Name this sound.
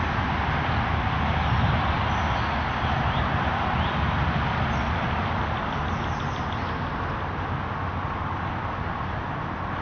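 outdoor ambience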